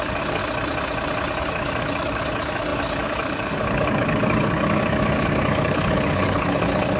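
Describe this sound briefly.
Diesel engine of a BharatBenz tanker truck running steadily at low revs as the truck creeps forward and turns.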